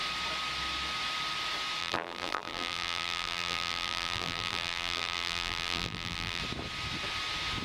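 Triumph 900 Premium band sawmill with its 15 kW electric drive running, a steady hissing noise with a thin constant whine from the saw. Two short knocks cut through it, about two seconds in and near the end.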